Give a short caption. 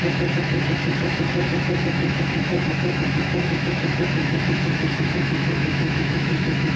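Diesel engine of a DEMU train idling steadily, heard from inside the driver's cab with the train stopped.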